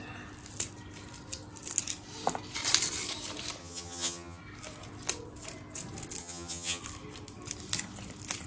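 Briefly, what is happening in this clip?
Fingers peeling the papery skins off knife-smashed garlic cloves: faint, scattered crackling and rustling.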